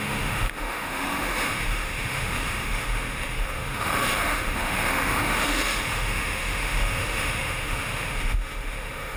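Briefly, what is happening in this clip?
Dirt bike engine heard from the handlebars while riding, revving up and falling back again and again as the throttle is worked along a trail.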